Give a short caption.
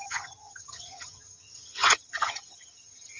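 Scattered soft rustles and splashes as a bamboo-framed net is pushed through water hyacinth and shallow pond water.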